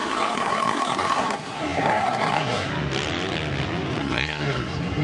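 Crowd cheering and shouting. About one and a half seconds in the sound changes abruptly to motocross bikes racing on the track, their engines revving up and down over the crowd.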